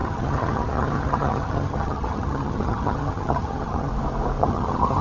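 Steady low rumble and hiss with a faint hum, heard muffled from inside a parked vehicle's cabin.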